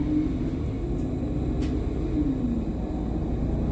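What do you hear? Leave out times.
Inside a moving city bus.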